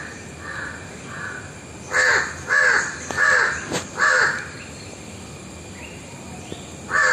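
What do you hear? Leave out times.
Crows cawing: loud harsh calls in groups of two to four, with fainter caws from farther off in between.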